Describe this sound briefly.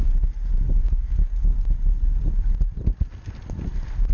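Wind buffeting the microphone of an action camera mounted on a moving bicycle.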